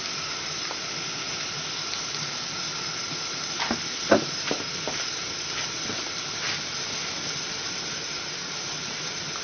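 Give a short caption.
Open wood fire burning under a lidded cooking pot: a steady hiss with scattered crackles and pops from the burning wood.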